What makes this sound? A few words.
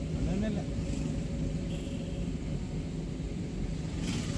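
car interior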